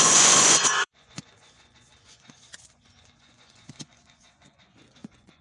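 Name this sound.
circular saw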